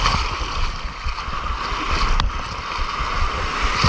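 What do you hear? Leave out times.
Shallow seawater sloshing and splashing against a waterproof action camera held at the surface, sounding muffled.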